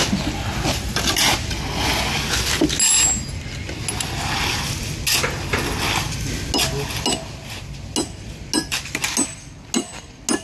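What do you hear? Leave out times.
A hand hammer striking the steel parts of a Soosan hydraulic rock breaker: a few scattered metal clinks and knocks.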